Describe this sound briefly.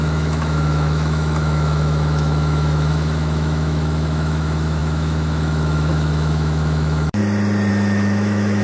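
Mahindra tractor's diesel engine running steadily while it works a tractor-mounted backhoe.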